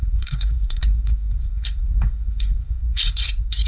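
Glock 19 pistol handled with gloved hands: a scattered run of about a dozen light, sharp clicks and ticks of polymer and metal parts.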